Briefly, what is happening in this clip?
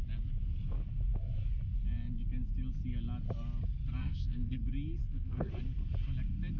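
Steady low rumble of a car driving slowly in traffic, heard from inside the cabin: engine and road noise.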